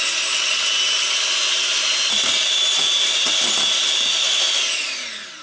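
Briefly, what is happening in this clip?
Electric hand mixer whipping cream and sugar in a glass bowl toward near-stiff peaks.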